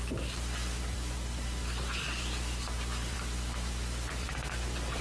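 Pages of a photo book being turned by hand: soft paper swishes, a light thump just after the start, and a quick run of small paper ticks about four and a half seconds in, over a steady low hum.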